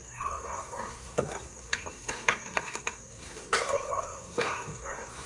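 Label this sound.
handling noise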